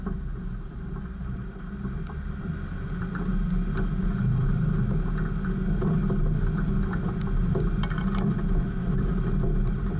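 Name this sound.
car engine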